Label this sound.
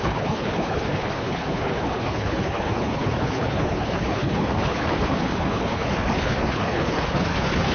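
rushing water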